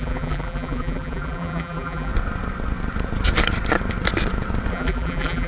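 Off-road show vehicle's engine running as it drives across a sandy track, heard from on board as a steady low rumble. A cluster of sharp knocks and rattles comes about three and a half to four and a half seconds in, with a few more near the end.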